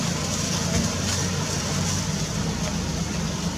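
Steady low mechanical hum under an even hiss of background noise.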